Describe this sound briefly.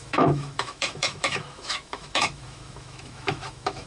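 Workshop handling noises while wood glue is spread over a plywood board with a small spreader.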